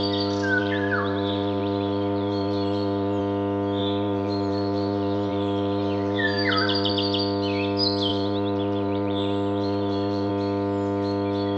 Wyspa Sobieszewska, Gdańsk, Poland - Las transformator
Las transformator rec. Rafał Kołacki